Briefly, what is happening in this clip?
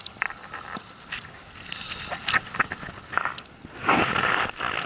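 Wind buffeting the microphone and water moving around a small inflatable boat, swelling into several loud gusts.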